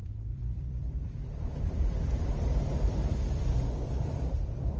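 Toyota Tacoma pickup's engine running as it drives fast through a creek, with a loud rush of splashing water swelling from about one and a half seconds in and easing off near the end.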